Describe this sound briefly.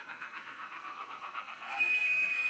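Steam sounds from a Wheeltappers sound file on an ESU LokSound decoder in a Rapido 15XX pannier tank model, played through its built-in speaker.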